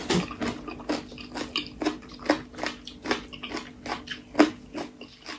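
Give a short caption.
A person chewing raw leafy wild greens at close range.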